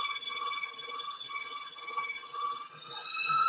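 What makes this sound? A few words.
stand mixer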